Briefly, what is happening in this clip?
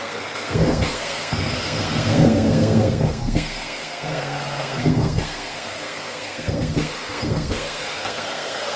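Miele S771 vacuum cleaner running steadily while sucking up socks.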